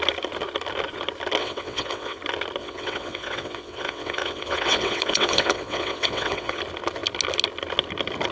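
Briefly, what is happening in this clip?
Mountain bike rolling over a rough dirt and rock trail: a steady rumble of tyre and ride noise, broken by several sharp, loud knocks and clacks as the bike jolts over roots and stones.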